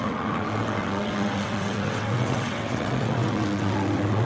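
Several banger racing cars' engines running on a short oval, with steady engine tones that slowly rise and fall over constant noise.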